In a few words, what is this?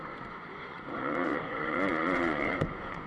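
motorcycle engine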